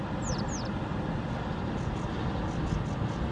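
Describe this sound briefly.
Riverside ambience: a steady low rumble of wind and water.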